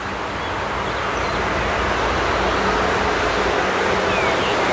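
Steady outdoor rushing noise with a faint low hum, swelling a little over the first two seconds and then holding level.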